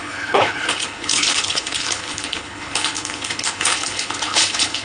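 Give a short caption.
Sharp clicks and taps of a small plastic spice tub and a metal spoon being handled.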